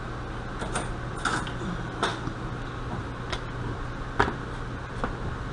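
A handful of sharp, irregularly spaced metal clicks and ticks as a screwdriver works the screws of a Carter mechanical fuel pump and the pump body is handled, over a steady low hum.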